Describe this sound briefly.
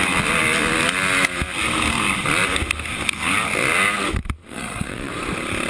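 Motocross dirt bike engine at racing speed, revving up and dropping off again and again as the rider works the throttle around the track, with a few momentary gaps in the sound.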